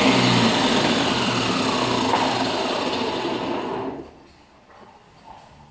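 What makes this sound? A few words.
power tool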